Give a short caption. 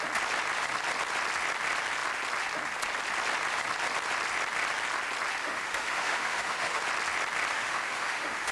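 Large audience applauding steadily, a dense even clatter of many hands.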